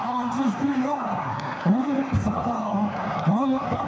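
A man's voice speaking without a break, the pitch swooping up and down.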